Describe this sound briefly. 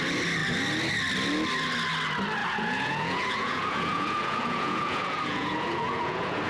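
A car's tires squealing continuously as it slides in circles on the pavement. The squeal wavers up and down in pitch, and the engine revs up and down repeatedly beneath it.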